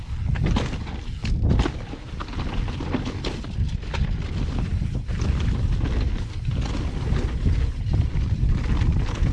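Nukeproof downhill mountain bike rolling fast over loose dirt and stones: a steady rumble of tyres and wind on the microphone, with frequent knocks and rattles as the bike and its suspension hit bumps.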